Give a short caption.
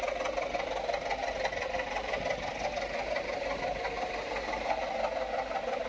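A small truck's engine running steadily, with people's voices mixed in.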